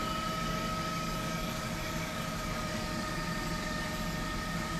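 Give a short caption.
Helicopter in flight heard from inside the cabin: a loud, steady engine and rotor din with a high, steady whine over it.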